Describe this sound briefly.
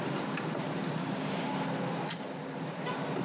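A plastic rocker switch being handled and clipped into a dash switch panel: a few light clicks and taps.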